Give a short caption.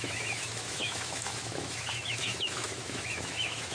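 A flock of ducklings peeping continuously, many short high peeps overlapping, with scattered small ticks and knocks, over a steady low hum.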